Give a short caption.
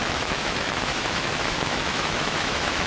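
Steady hiss of an old film soundtrack with a few sharp pops.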